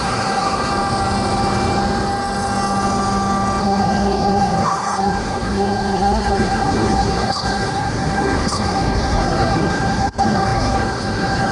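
Felder G680 edgebander running with a panel feeding through it: a steady mechanical whir of its motors with several steady tones and a few light clicks, stopping abruptly near the end.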